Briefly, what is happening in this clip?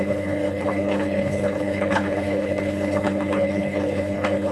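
Hoover Dynamic Next washing machine running its Baby 60°C programme in the sensing stage: the drum motor hums steadily with a pitched whine, with a few faint irregular clicks.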